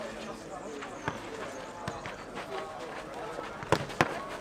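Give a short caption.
Nohejbal ball being kicked, headed and bouncing on a clay court during a rally: a string of short thuds and slaps, with players' calls between them.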